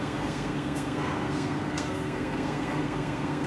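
Fishing boat's engine running steadily, a loud even drone heard from inside the cabin, with a couple of faint hand claps about one and two seconds in.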